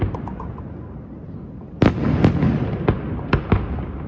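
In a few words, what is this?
fireworks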